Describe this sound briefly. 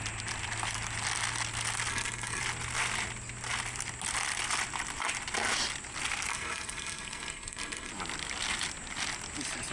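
Hands working the plastic fuel pump assembly and its wiring on a removed fuel tank: soft rustling and crinkling.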